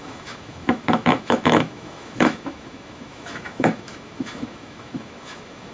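Handling noise from a plastic scale model airliner on its plastic stand: a quick run of light clicks and taps about a second in, then a sharp single click about a second later and another near the middle.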